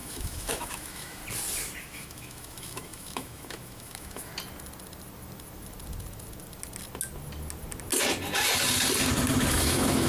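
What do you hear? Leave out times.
Benelli 49x scooter's 50cc two-stroke engine. A few faint clicks first.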